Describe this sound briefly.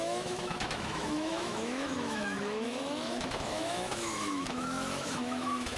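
Drift car engine revving hard.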